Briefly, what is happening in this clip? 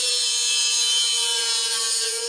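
Black+Decker RT18KA rotary tool spinning a small cutting wheel through the thin steel of a tin can: a steady high motor whine over a harsh scraping hiss of the wheel biting the metal, its pitch sagging slightly under load.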